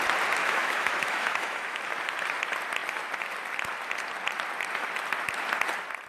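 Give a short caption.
Audience applauding steadily in a hall.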